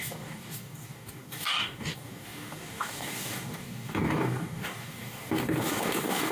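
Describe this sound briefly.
Kitchen knife cutting small potatoes on a plastic cutting board.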